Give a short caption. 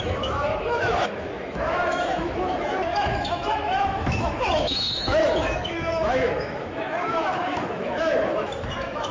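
Basketball being dribbled on a gym floor, repeated bounces, with players' and spectators' voices.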